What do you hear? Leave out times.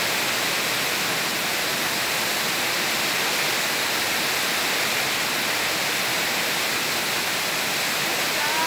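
Heavy rain falling on a paved street, a steady, even hiss without letup.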